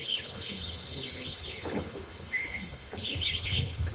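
Small birds chirping in quick high-pitched trills, one run at the start and another about three seconds in, with a single short note between them.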